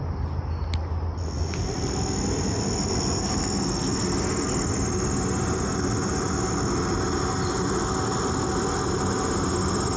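Insects in woodland trilling in a steady, high-pitched chorus that starts about a second in and holds steady, over low rustling noise.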